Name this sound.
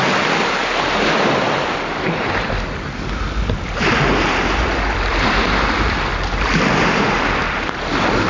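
waves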